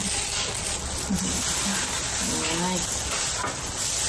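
A woman's short appreciative 'mmm' hums while eating a hot dog, one about a second in and another near the three-second mark, followed by a single sharp click.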